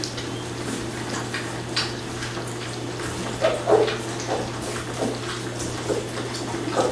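Three-week-old Labrador retriever puppies lapping and slurping gruel from shallow pans: irregular wet smacks and clicks, a few louder ones about four seconds in and near the end.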